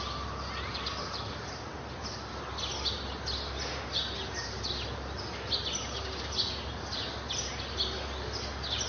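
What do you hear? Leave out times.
Birds calling over a steady outdoor background noise.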